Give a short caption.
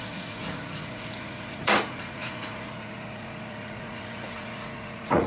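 Kitchen clatter: a few sharp knocks.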